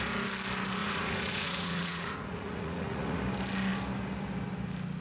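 Walking excavator's engine running steadily while its stump-grinding mulcher head tears into a tree stump. The grinding comes in two loud spells: a long one over the first two seconds and a short one near four seconds.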